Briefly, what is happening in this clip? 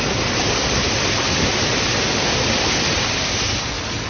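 Steady rushing hiss of a car driving along a rain-flooded road: tyres throwing water and wind noise.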